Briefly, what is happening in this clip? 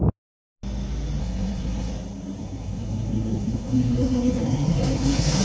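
Electric passenger train with blue-and-white coaches moving off past the platform, its traction motors whining in several tones that slowly rise in pitch as it gathers speed.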